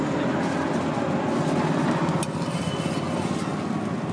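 Egg omelette and bread slices sizzling on a flat iron griddle, a steady crackling hiss with traffic noise behind it. A single sharp click comes about two and a half seconds in, and a brief louder noise right at the end.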